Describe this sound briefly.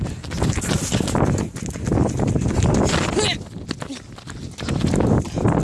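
People running on foot, with footfalls thudding and a handheld phone jostling as it is carried, and wind buffeting the microphone.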